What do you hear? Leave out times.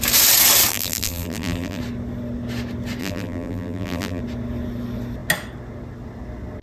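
Clinks and knocks of a Dutch oven and its lid being handled on a glass-top stove, a quick run of sharp clatters.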